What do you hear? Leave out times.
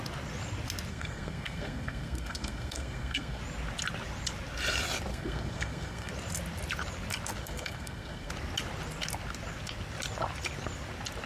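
Chewing and lip-smacking of a person eating cooked shrimp, with many sharp clicks and crackles of shrimp shell being cracked and peeled by hand.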